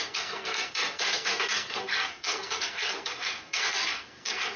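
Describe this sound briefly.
Steel M5 screws, nuts and washers clinking against aluminum as they are handled and set into the slots of aluminum linear rails on a T-slot extrusion table. A quick, uneven run of small metallic clicks and rattles.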